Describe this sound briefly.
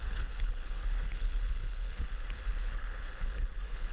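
Wind buffeting the rider-mounted camera's microphone during a fast downhill run on a drift trike, over the steady hiss and rumble of the trike's wheels on asphalt.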